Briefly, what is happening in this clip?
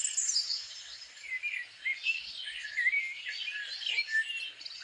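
Dense chorus of many small birds chirping and singing, their short high calls overlapping without a break.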